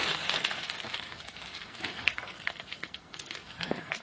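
Plastic packaging crinkling and crackling as a poly mailer and a clear plastic clothing bag are handled: a loud rustle at the start, then scattered soft crackles.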